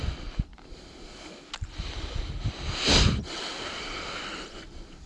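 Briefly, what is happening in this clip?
Close breathing of a man through the nose: several noisy breaths.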